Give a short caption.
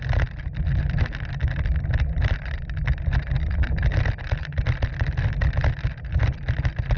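Mountain bike descending a dirt trail, heard from an action camera mounted on the bike: a constant low rumble of wind and ground noise on the microphone, with rapid rattles and knocks from the bike over the rough trail.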